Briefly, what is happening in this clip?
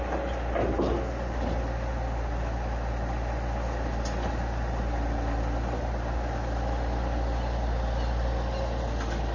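Bobcat skid-steer loader's engine running steadily as the machine drives down the ramps off a flatbed trailer.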